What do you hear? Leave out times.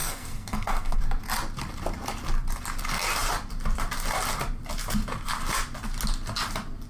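Hockey card packs and their box packaging being torn open by hand: irregular crinkling and tearing of wrappers, with cards and cardboard rustling as they are handled.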